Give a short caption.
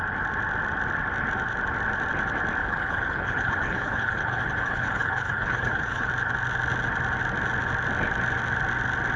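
Steady drone of a vehicle engine with road and wind noise, heard from a vehicle moving along the road.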